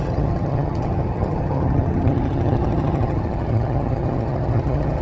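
Small Chinese motorcycle's engine idling at a stop, with a steady low rumble and the sound of street traffic passing.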